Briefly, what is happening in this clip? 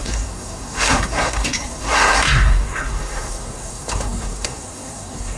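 Suspended cantilever patio umbrella being folded down.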